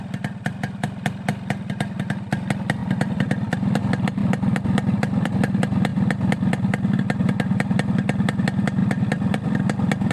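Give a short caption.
Yamaha RX115's single-cylinder two-stroke engine idling steadily at the tailpipe.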